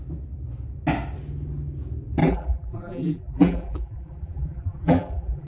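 Metal tweezers clicking sharply against the metal tabs of a small slide-type record switch as they are bent open to take the worn switch apart: four separate clicks, a little over a second apart, over a low steady hum.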